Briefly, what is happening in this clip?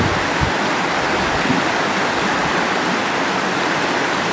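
Steady rushing of a mountain stream running over rocks.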